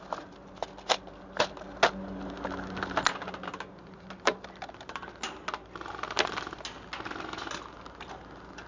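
Scattered sharp clicks and taps at irregular intervals, mostly faint, with one louder crack a little before the middle and a short patch of light clatter later on, during an airsoft skirmish.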